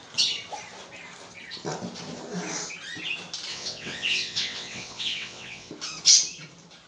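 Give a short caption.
A pug playing with a small plastic football on a tiled floor: irregular knocks, scuffs and scrabbling of the ball and the dog's claws, with a few sharper knocks.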